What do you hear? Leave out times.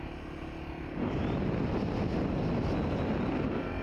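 Wind buffeting the microphone of a camera on a moving vehicle, with road noise.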